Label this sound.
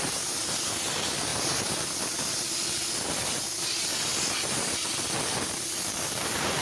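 compressed air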